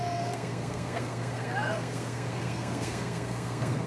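Supermarket background sound: a steady low hum under a general noise bed, with a few short faint voice sounds from people close by.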